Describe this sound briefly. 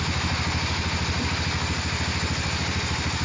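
Horizontal band sawmill running steadily, its blade slicing a board from an albasia (sengon) log over the steady drone of the saw's drive.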